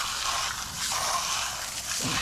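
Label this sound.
trowel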